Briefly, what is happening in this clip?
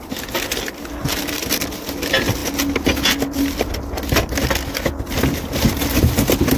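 Irregular clicks, taps and light scraping of grill parts and hardware being handled during assembly.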